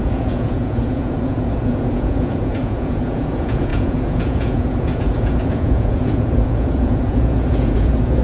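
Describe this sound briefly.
Inside a city bus while it drives: a steady drone of engine, drivetrain and road noise with a low hum, broken by occasional short rattles and clicks.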